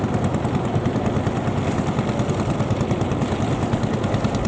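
An engine running steadily with an even, fast beat.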